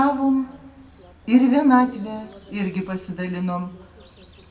the churchyard. poets reading their works. international poetry festival.